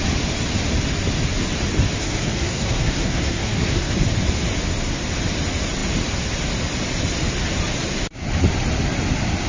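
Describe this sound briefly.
Steady rush of falling water from Athirappalli Falls, a dense, even roar heard close to the falls.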